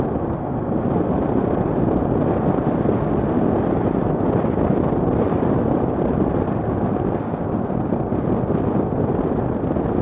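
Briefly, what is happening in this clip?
A motorcycle being ridden at road speed.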